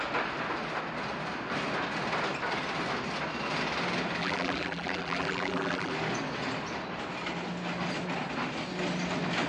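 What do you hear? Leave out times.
Narrow-gauge steam train rolling into a station, its wheels clattering over the rail joints in a loud, continuous rumble.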